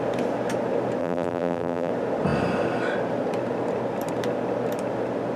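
Steady whir of a computer cooling fan, with a scattered handful of sharp mouse-button clicks.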